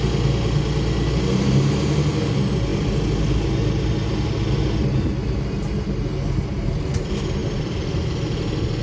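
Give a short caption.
Inside the cabin of a 2009 Nova Bus city bus under way: steady engine rumble and road noise.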